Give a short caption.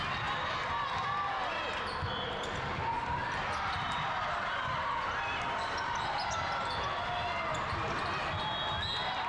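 Crowded volleyball hall: a steady din of many voices and player calls, with sharp smacks of volleyballs being hit and bounced on the courts, the loudest a few times through.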